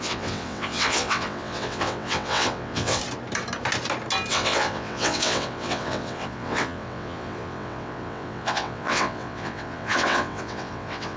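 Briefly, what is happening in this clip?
Irregular plastic and metal clicks and clacks of hands taking apart a Dell OptiPlex 790 desktop: power-supply cable connectors being unplugged inside the steel case and the CPU heatsink fan being unclipped from the motherboard.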